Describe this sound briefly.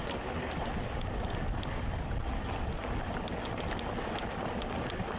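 Mountain bike riding over a rough gravel track: steady tyre rumble and wind buffeting the camera's microphone, with frequent sharp clicks and rattles from stones and the bike.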